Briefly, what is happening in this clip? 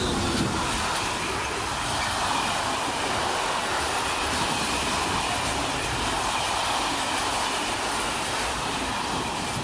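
Electric freight train passing close at speed, a steady rush of wheels on rails that fades away. After a short quiet, an approaching locomotive sounds its horn in a long run of short blasts.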